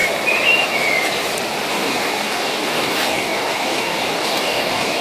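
Garden ambience: a steady hiss of breeze through the leaves, with a few short bird chirps in the first second or so.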